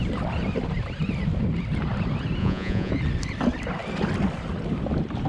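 Steady wind buffeting the microphone over sea water lapping against a jet ski's hull, with a few faint clicks.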